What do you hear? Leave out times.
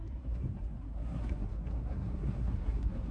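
Steady low rumble of a vehicle on the move, with wind buffeting the microphone and a few faint knocks.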